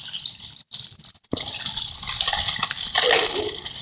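Water splashing and sloshing in a shallow puddle. The sound drops out briefly about a second in, comes back abruptly, and is loudest a little past three seconds in.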